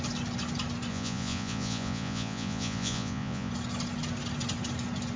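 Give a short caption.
Wire whisk beating a thin sauce in a stainless steel mixing bowl, the tines clicking rapidly against the metal, over a steady low hum.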